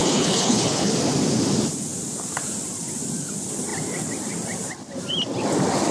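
Wind buffeting the microphone over a steady wash of ocean surf, loudest for the first two seconds and then easing. A few faint high chirps sound during the quieter stretch.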